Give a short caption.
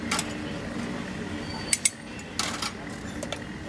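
A metal spatula clicks and scrapes on a steel counter as chicken shawarma filling is spread over flatbreads.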